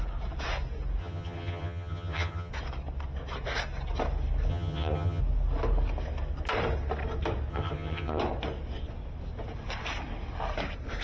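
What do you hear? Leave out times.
Handling noise as a corrugated plastic drain hose is worked onto a washing machine: irregular scraping and rubbing of plastic against the sheet-metal cabinet, with a few sharp clicks and knocks, over a steady low hum.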